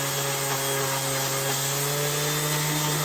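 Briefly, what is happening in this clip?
Cordless power tool whirring in short bursts at the water pump bolts.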